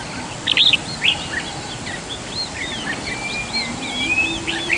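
Red-whiskered bulbuls calling: a quick run of short, arching chirps, the loudest about a second in, then a few longer, even whistled notes from about three seconds in.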